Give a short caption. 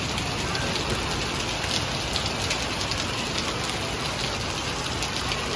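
A heavy hailstorm: many hailstones striking a concrete terrace and plastic chairs and tables in a steady, dense clatter of small ticks.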